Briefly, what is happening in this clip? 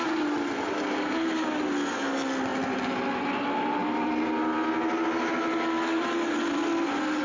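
Several Legend race cars' 1,200 cc Yamaha motorcycle engines running hard around the oval. Their pitch rises and falls in long sweeps as they accelerate on the straights and lift for the turns.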